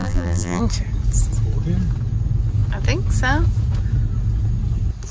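Low, uneven rumble of a moving car heard from inside the cabin, dropping off sharply near the end as the car slows. Twice, brief wordless voice sounds rise over it.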